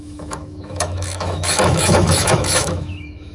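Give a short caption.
The forcing screw of a ball joint press, clamped in a bench vise, being turned in short strokes with a wrench to press a piston pin out of a connecting rod.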